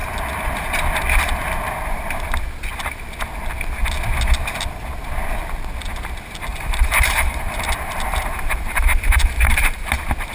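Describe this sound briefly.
Mountain bike ridden fast on a dirt singletrack, heard from a helmet-mounted camera: wind rushing over the microphone and tyres rolling on dirt, broken by several sharp knocks and rattles as the bike hits bumps.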